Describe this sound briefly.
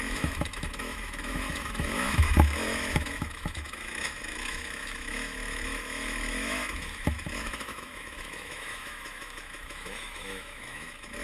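Dirt bike engine running along a rough trail, its revs rising and falling, with knocks from the bumpy ground.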